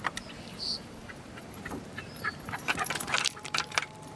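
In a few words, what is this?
shotgun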